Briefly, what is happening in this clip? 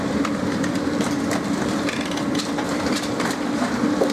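Diesel engine of a demolition excavator running steadily under load, with cracking and snapping of timbers and debris being broken.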